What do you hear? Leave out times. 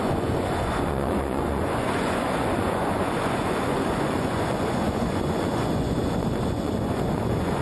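Steady rushing wind noise of air streaming over the onboard camera of a flying FPV Penguin model plane, with a faint steady high tone beneath it.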